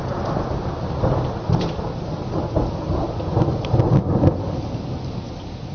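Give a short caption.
Steady rain with drops ticking close by, and thunder.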